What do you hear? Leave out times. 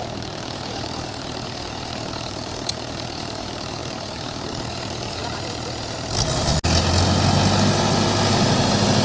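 Mahindra tractor's diesel engine idling.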